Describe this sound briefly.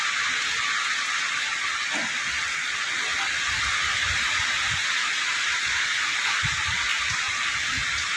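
Heavy rain falling steadily as an even hiss.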